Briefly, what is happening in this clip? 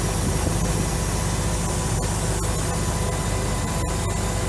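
Heavy diesel truck engine idling steadily: the Mercedes-Benz MBE900 6.4-litre inline-six of a 2006 Freightliner M2 106 wrecker.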